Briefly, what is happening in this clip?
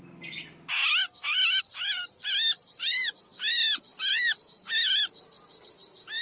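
Sooty-headed bulbul (kutilang) lure calls in breeding excitement.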